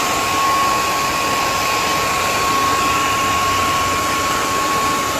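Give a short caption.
Handheld hair dryer running steadily while drying a freshly bathed dog: an even rush of air with a steady whine.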